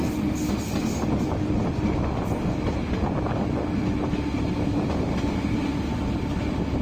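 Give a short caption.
Renfe series 442 metre-gauge electric train running, with a steady rumble, wheels clacking on the track and a constant hum.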